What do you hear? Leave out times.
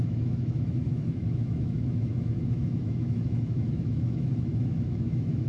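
Steady low roar inside the cabin of a Boeing 777-200ER in flight, from the engines and the airflow over the fuselage.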